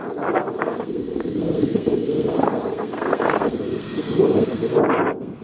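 Wind buffeting the microphone: a loud, continuous low rumble with irregular gusts flaring up every second or so.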